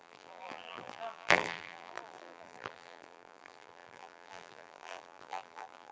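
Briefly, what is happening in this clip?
Players' distant shouts and calls across a small football pitch, broken by sharp impacts of the football.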